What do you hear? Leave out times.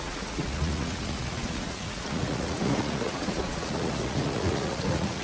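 Steady rain falling as an even hiss.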